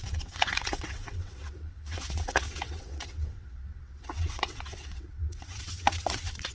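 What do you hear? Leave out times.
Chinchilla rolling in bath dust in a metal pan.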